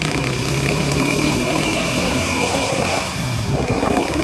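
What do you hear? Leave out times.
A motorcycle engine runs at a low, steady, evenly pulsing beat.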